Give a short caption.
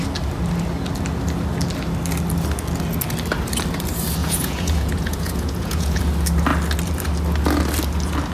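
A Parson Russell Terrier puppy chewing and biting a raw Brussels sprout, scattered small crunches and clicks, over a faint steady low hum.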